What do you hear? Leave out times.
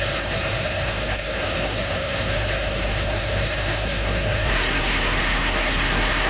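High-mileage Honda Accord engine (close to 400,000 km) idling just after a cold start, a steady whine over the running.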